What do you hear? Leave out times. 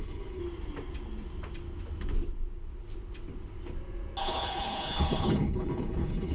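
Yurikamome rubber-tyred automated guideway train running with a steady low rumble and a faint motor whine that shifts in pitch.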